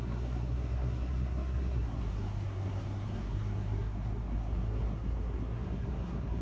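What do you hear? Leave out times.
Volvo bus's engine running, heard from on board as the bus drives, its low note stepping up and down several times.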